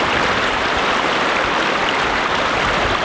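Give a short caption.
Shallow water rushing steadily over rocks and pebbles, an even, unbroken splashing rush.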